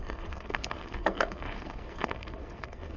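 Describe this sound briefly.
Mountain bike rattling and clattering over a rough trail.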